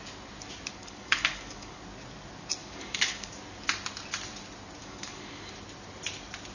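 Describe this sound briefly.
Cockatiel feeding inside a clear plastic cage feeder: its beak picks at and cracks seed, giving sharp, irregular clicks.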